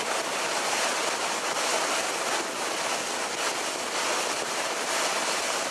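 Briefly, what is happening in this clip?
Steady rush of water past the hull of a harbour ferry under way, with a faint steady engine hum underneath.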